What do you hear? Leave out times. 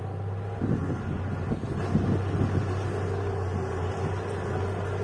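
Komatsu D31P crawler bulldozer's diesel engine running steadily under load as the machine pushes soil with its blade.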